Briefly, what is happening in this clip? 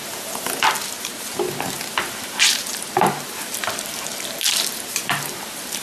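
Plastic packaging crinkling as snack and noodle packets are handled.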